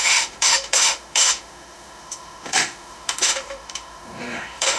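Metal kitchenware clattering: irregular sharp clinks, knocks and short scrapes as a utensil, a steel saucepan and a frying pan are handled on the stovetop.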